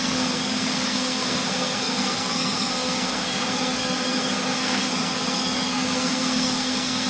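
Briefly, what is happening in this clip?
Steady hum of a DLP cinema projector's cooling fans, a low tone with fainter higher whines over a noise floor, with a few faint clicks from handling the filter mount.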